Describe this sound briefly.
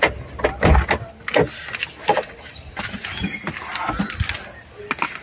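Car slowing to a crawl on a rough rural road: the engine and tyre rumble fades away. That leaves a quiet cabin with a few sharp knocks and clicks.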